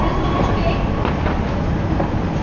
gomes freire, Lisbon, new year 2011
fireworks, people yelling, new year 2011, Lisbon
1 January 2011, 00:02